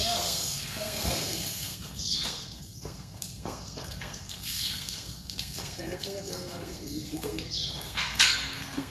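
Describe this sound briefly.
Hose spray nozzle hissing as water is sprayed over a horse's wet coat.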